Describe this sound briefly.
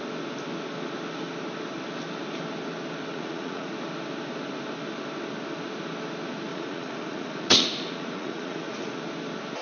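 Stud welding gun firing, each weld a single sharp crack.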